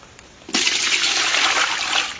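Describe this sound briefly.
Water being poured and splashing over raw pork in a metal pot, in several separate bursts.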